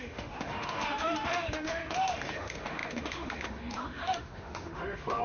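Several people's voices calling and chattering over one another, no words clear, with scattered sharp clicks.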